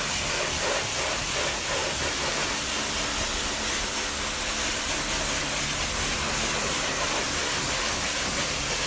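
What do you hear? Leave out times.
Pressure-washer jet spraying water onto a car's bodywork: a steady, loud hiss, with a low steady hum underneath.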